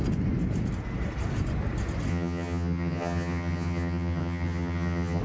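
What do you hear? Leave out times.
A de Havilland Canada DHC-2 Beaver floatplane's engine running steadily at high power as the aircraft races across the water on its takeoff run.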